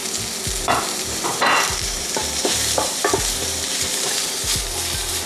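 Baby corn and carrot sticks sizzling in hot oil in a frying pan, with a wooden spoon knocking and scraping against the pan. The two loudest knocks come a little over a second and about one and a half seconds in, followed by a few lighter clicks.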